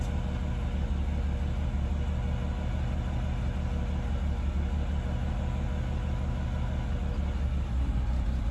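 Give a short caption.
Peterbilt front-loader garbage truck's natural-gas engine idling steadily.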